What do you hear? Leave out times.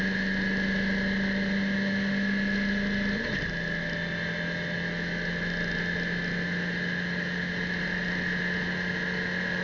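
Abarth race car's engine under full-throttle acceleration, heard from inside the cockpit. It climbs in pitch through the gears.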